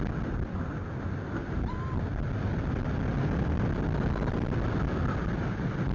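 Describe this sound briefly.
Ride noise aboard a launched steel roller coaster: wind buffeting the microphone over the train's rumble on the track, with a few short yells from riders.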